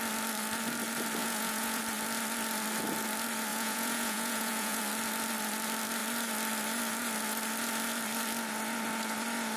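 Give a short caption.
Hyundai HYEA5200X two-stroke petrol earth auger idling steadily.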